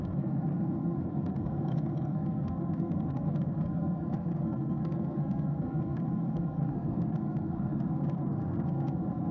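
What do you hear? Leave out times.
Steady drone of a Boeing 777-200's twin turbofan engines heard inside the passenger cabin in flight: a deep, even rumble with faint steady whining tones above it.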